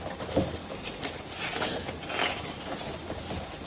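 Pages of a softcover book being leafed through by hand: faint, scattered paper rustles and flicks.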